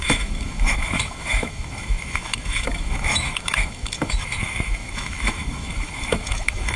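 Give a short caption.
Kayak being paddled: paddle strokes in the water, with frequent irregular sharp clicks and knocks.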